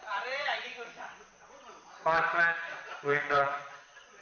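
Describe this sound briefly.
Badminton rackets striking a shuttlecock in a fast doubles rally.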